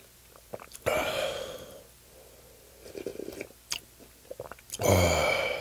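A person slurping soup straight from a bowl: two loud slurps, about half a second in and near the end, with small lip and swallowing sounds between.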